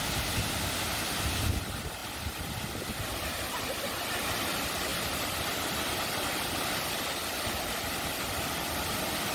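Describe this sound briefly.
Waterfall rushing steadily.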